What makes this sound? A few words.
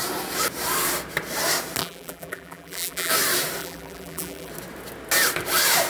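magnetic balls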